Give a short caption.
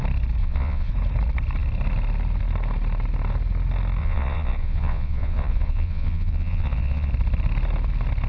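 ATV engines running under load on a rough, muddy trail. The machines' knocks and rattles sound through as they bounce over ruts.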